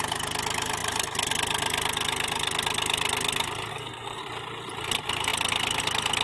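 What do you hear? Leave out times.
Mahindra B275 DI tractor's three-cylinder diesel engine running steadily and loudly under load as it tries to pull a loaded sand trolley through soft sand.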